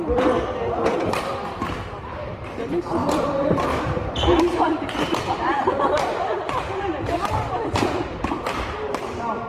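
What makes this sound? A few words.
badminton racket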